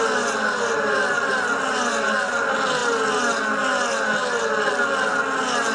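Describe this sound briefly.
DTM race cars' 4.0-litre V8 engines running at race speed past the grandstand, one after another, with engine notes falling in pitch again and again as the cars go by.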